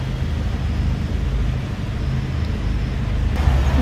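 Steady low rumble of distant road traffic, with no sharp events.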